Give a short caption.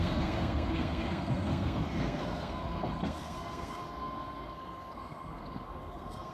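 Merseyrail electric train pulling away down the line.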